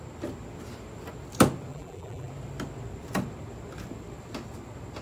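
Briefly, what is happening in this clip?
Irregular small clicks and taps from hands fitting wing-stabilizer hardware to a car's rear wing uprights.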